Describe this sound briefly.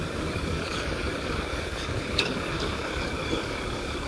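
Steady low rumble of motor vehicles.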